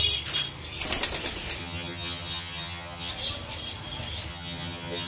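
Fantail pigeons flapping their wings: a short flutter of quick wing beats about half a second in, over a low rumble.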